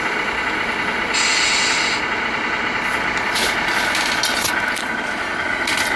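Steady truck-engine idle sound, as an RC truck's engine sound unit plays it, with a sharp click about four and a half seconds in and a few lighter clicks near the end.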